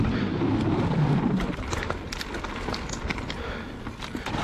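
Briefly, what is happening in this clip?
Mountain bike riding down a bike-park trail.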